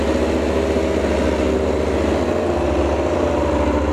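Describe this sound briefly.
Suzuki GSX-RR MotoGP bike's inline-four engine being warmed up on its stand: running at a steady fast idle.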